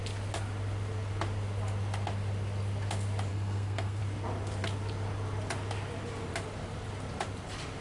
Ascolto il tuo cuore, città, I listen to your heart, city. Several chapters **SCROLL DOWN FOR ALL RECORDINGS** - Three ambiances April 27th in the time of COVID19 Soundscape
"Three ambiances April 27th in the time of COVID19" Soundscape
Chapter LVIII of Ascolto il tuo cuore, città. I listen to your heart, city
Monday April 27th 2020. Fixed position on an internal terrace at San Salvario district Turin, forty eight days after emergency disposition due to the epidemic of COVID19.
Three recording realized at 11:00 a.m., 6:00 p.m. and 10:00 p.m. each one of 4’33”, in the frame of the project (R)ears window METS Cuneo Conservatory) (and maybe Les ambiances des espaces publics en temps de Coronavirus et de confinement, CRESSON-Grenoble) research activity. Similar was on April 25th
The three audio samplings are assembled here in a single audio file in chronological sequence, separated by 7'' of silence. Total duration: 13’53”